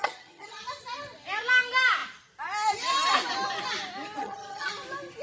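Children's high voices chattering and calling out, loudest a little past the middle. A single sharp click comes under half a second in.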